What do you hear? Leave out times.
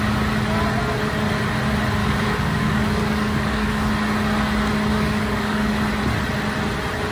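Bakery machinery running with a steady, unchanging hum.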